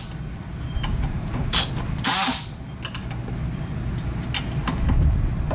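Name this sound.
power drill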